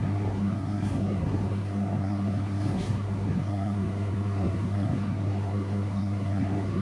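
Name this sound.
fume hood fan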